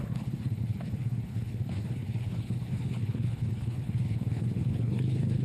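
Motorcycle engine running steadily, its pitch rising near the end.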